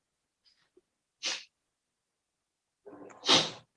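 A person sneezing twice: a short sneeze about one and a half seconds in, then a louder one near the end that begins with a brief voiced intake.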